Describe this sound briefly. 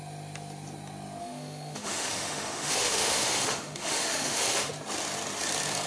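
Industrial sewing machine with its motor humming steadily.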